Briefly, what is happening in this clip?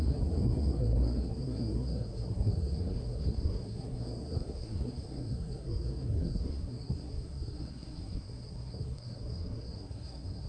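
Insects chirring in a steady, fast-pulsing high-pitched drone.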